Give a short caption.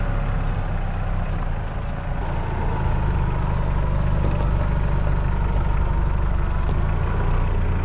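A vehicle's engine running as it drives along.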